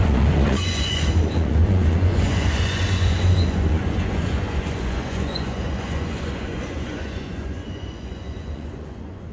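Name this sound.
freight train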